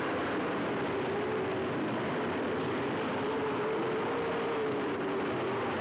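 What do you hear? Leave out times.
Field of dirt late model race cars running at speed around the track: a steady blended engine drone with a wavering pitch.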